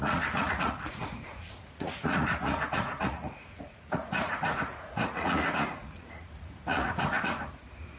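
Silver coin scraping the latex coating off a scratch-off lottery ticket: faint rasping strokes in five short bunches, with pauses between.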